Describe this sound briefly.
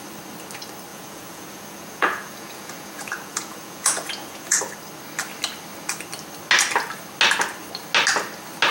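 Sharp clicks and light knocks from handling a nonstick frying pan and a plastic oil bottle.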